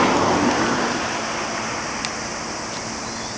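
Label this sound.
vehicle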